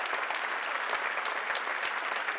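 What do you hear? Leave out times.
Concert-hall audience applauding steadily.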